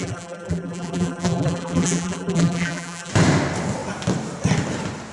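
Two wrestlers scuffling on a wrestling mat: feet shuffling and bodies thudding onto the mat in an irregular run of thumps, the heaviest a little past halfway as the partner is taken down.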